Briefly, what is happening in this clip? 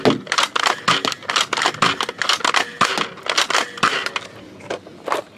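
A battery-powered plastic toy sounding after its red button is pressed.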